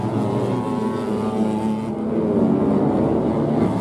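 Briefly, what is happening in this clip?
Several tuned 150cc four-stroke underbone racing motorcycles running at high revs, overlapping, their engine pitch rising and falling as they shift and pass.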